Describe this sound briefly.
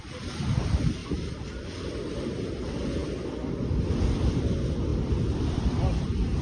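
Wind buffeting the microphone on the deck of a moving ferry, over the rush of water past the hull.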